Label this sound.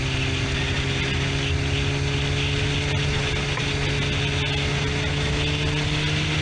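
motorcycle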